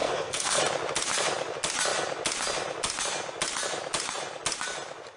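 A 3D-printed AR-15 semi-automatic rifle fired about a dozen times in a quick, uneven string, each shot ringing out briefly. The firing stops about four and a half seconds in. The rifle is cycling with an Aero Precision bolt carrier group and working well.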